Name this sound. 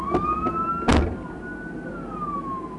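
police siren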